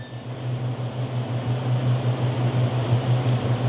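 A glass beer bottle clinks once at the start, a short bright ring, over a steady low hum. A few faint small clicks follow near the end as the bottle's wire cage is worked loose.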